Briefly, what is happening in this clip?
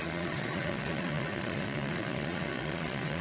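Wooden spatula scraping and lightly tapping rice out of a nonstick frying pan into a bowl, over a steady low drone from a kitchen range hood fan.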